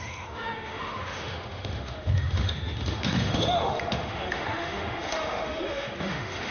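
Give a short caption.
A futsal ball being kicked and thudding on a hardwood gym floor again and again during play, with voices calling out over it, in a large gym hall.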